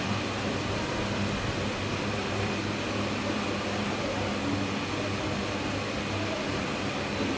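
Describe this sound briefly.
Steady hum of ventilation machinery: a low drone with a faint high whine above it.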